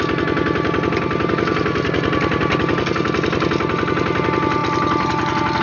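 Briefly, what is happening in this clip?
Kubota RT-series single-cylinder diesel of a two-wheel walking tractor running under way: a fast, even, steady chugging knock, with a steady high whine alongside.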